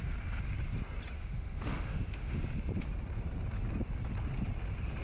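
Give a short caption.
Wind buffeting a helmet- or body-mounted GoPro's microphone while a mountain bike rolls down a dirt trail, with steady tyre and drivetrain rumble and a few knocks from bumps in the trail.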